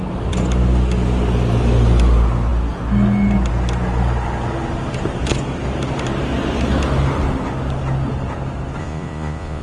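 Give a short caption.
Street noise heard from a moving e-bike: a steady road and wind rumble with scattered sharp clicks and rattles.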